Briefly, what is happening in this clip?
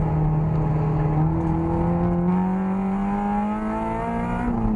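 Car engine heard from inside the cabin at track speed, pulling under load with its pitch climbing slowly.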